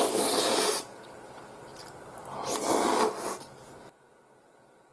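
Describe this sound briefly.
Eating noises.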